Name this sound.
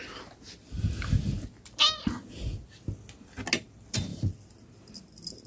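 cat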